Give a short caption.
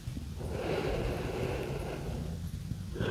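A woman breathing slowly and deeply while holding a yoga resting pose.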